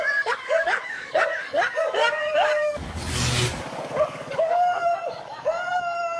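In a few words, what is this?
laughter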